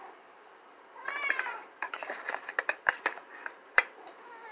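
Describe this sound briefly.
Cats meowing over and over, many short rising-and-falling meows from more than one cat begging to be fed while wet cat food is spooned into a bowl.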